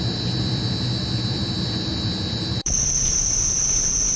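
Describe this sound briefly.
Night insects chirring in steady high trills, cut together from three clips.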